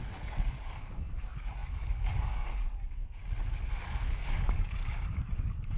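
Wind buffeting the microphone while skiing downhill: a heavy, continuous low rumble. Over it, a rushing hiss of skis on snow swells and fades several times.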